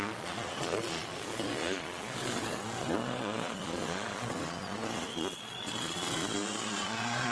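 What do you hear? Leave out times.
Sidecar motocross outfits' engines racing, revving hard with pitch rising and falling constantly as they accelerate and shift.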